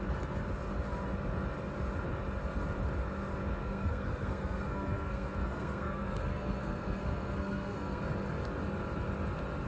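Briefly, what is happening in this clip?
Speedboat engine running steadily at speed, a loud continuous drone mixed with water rushing past the hull.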